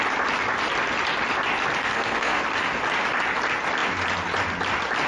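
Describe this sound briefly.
Audience applauding.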